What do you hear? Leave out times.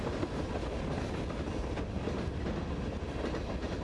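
Freight train of open-top hopper cars rolling past at speed: steady wheel-on-rail noise.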